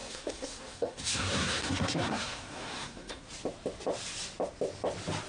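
A dog snuffling close to the microphone, with many scattered short clicks and taps.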